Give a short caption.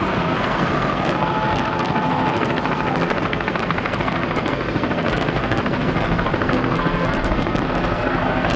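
A few sharp clicks.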